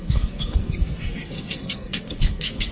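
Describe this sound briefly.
Wild birds calling.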